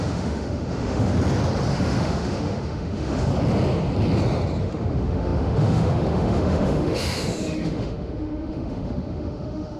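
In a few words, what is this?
freight train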